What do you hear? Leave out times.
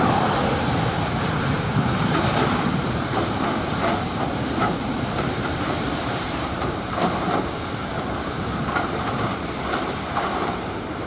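Airbus A320 jet engines on landing.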